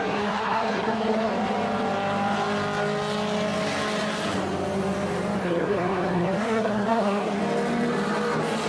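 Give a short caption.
Several Pro 4 race trucks running together on a paved oval, their engines overlapping and rising and falling in pitch as they accelerate and pass.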